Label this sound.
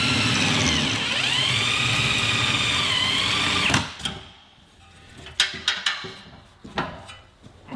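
power drill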